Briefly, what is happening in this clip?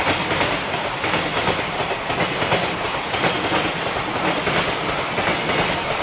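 A JR Freight EF210 electric locomotive and its long rake of container wagons passing close by, with the wheels clattering over the rail joints in a steady rhythm.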